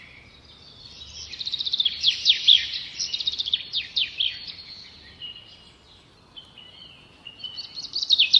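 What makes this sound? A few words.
songbird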